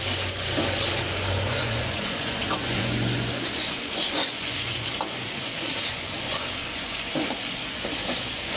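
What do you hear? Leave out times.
Chicken masala sizzling as it is stir-fried in a large kadai, with a metal slotted ladle scraping and clinking against the pan at irregular moments.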